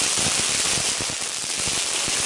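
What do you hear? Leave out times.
A flitspaal, a small category 1 strobe firework, burning on pavement: a continuous loud hiss and crackle with rapid irregular pops.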